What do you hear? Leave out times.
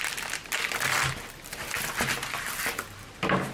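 Plastic film and packaging crinkling and rustling as hands smooth a plastic-covered diamond painting canvas and handle a bag of drills, with a few sharp clicks.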